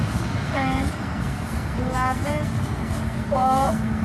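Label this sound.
voice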